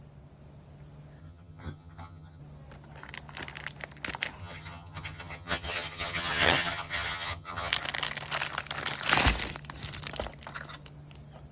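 Clear plastic packing bag crinkling and cardboard box rustling as a circuit board is unpacked by hand, loudest in the middle of the stretch.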